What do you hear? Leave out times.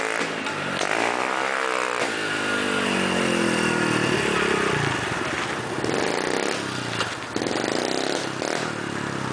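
Honda CRF70's small four-stroke single-cylinder dirt bike engine running, blipped repeatedly.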